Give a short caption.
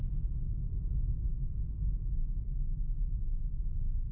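Steady low rumble of a Suzuki Ertiga driving along a road, heard from inside the cabin.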